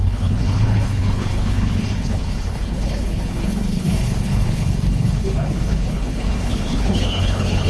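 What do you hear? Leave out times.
Steady rumble of road traffic with background voices, and brief horn toots a few times.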